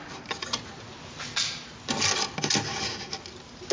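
Scattered clicks and scrapes of hand work on a wisteria's root ball and soil, with louder rustling scrapes about one and a half seconds in and again from about two to three seconds in.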